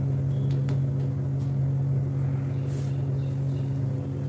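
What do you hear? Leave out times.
A steady low electrical hum.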